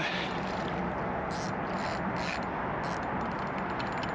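Steady water and wind noise around a kayak while a hooked carp fights at the surface close to the boat, with a few brief soft splashes and a rapid fine ticking near the end.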